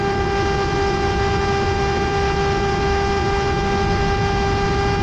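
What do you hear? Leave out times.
Steady electric whine with a stack of overtones over a constant rush of noise, recorded aboard a Mini Drak electric FPV flying wing in flight. The pitch holds level throughout.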